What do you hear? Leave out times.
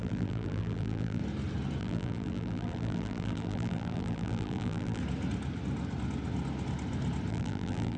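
Yakovlev Yak-9 fighter's liquid-cooled V12 piston engine running as the plane taxis, with a steady propeller beat.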